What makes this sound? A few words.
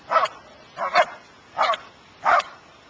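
dog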